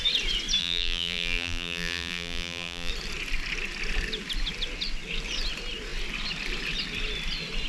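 Several small birds chirping and singing in quick, overlapping high calls.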